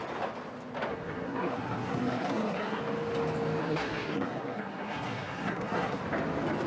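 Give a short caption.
Demolition excavators' diesel engines running steadily under load, with repeated metallic clanks, bangs and scraping of steel beams being cut and dragged into the scrap pile.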